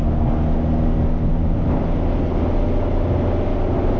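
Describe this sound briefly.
1968 VW Baja Bug's engine heard from inside the cabin on the road.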